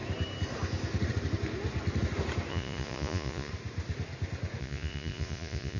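A vehicle engine idling: a steady, rapid low pulsing, with a couple of sharp knocks about half a second and two seconds in.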